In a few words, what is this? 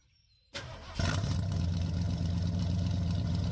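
car engine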